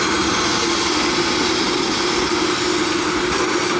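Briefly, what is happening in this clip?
Steam locomotive of Czechoslovak class 434.2 hauling passenger coaches, growing louder as it approaches, with regular knocks from the running gear and track.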